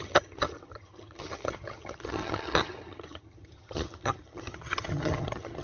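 Cats crunching dry kibble: irregular crisp crunches and clicks.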